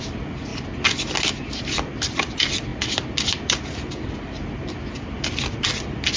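Tarot cards being shuffled by hand: soft, irregular flicks and clicks of the cards, coming in a few short bunches.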